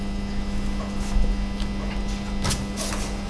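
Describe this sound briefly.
A steady electrical hum.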